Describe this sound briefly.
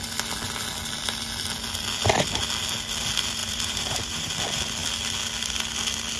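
Dual-shield (gas-shielded) flux-cored wire arc welding.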